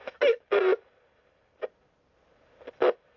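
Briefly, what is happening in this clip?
Coopbox 26 ghost box radio sweeping the FM band in squelch mode: short chopped fragments of broadcast voice from its small speaker, cut off to silence between them.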